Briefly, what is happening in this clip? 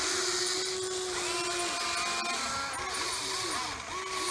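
Electric motors of a Huina 580 RC excavator whining as the boom, arm and bucket dig. The pitch dips and rises in short repeated arcs as each function starts and stops, with a couple of brief pauses.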